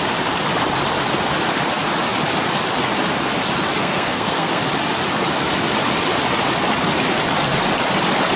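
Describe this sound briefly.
Shallow river rushing over boulders.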